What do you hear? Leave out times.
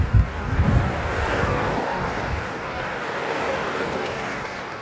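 Building demolition with heavy machinery.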